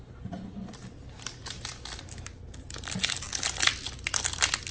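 A trading-card booster pack's wrapper being torn open and crinkled by hand, soft at first and growing into loud, dense crackling from a little past halfway.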